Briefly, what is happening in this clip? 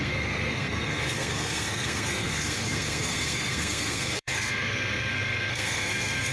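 Workshop machinery running steadily.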